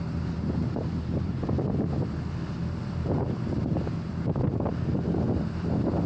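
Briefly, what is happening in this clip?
Passenger ferry under way: a steady low engine drone under the rush of its propeller wake.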